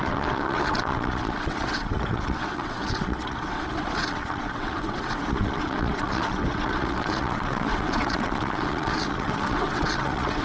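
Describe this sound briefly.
Mountain bike rolling over a leaf-covered dirt singletrack, with the tyres' rolling noise and frequent short clicks and rattles from the bike, under wind buffeting the camera's microphone.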